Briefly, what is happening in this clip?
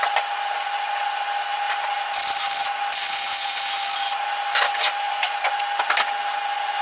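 Hand tools and a block of wood knocking and clattering on a car's sheet-steel floor pan, over a steady hum.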